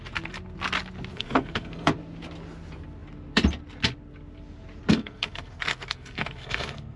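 Irregular clicks, clinks and knocks of small objects being handled, with a few sharper knocks scattered through.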